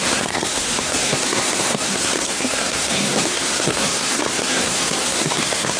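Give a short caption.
Steady rain falling: an even hiss made of many small drop hits.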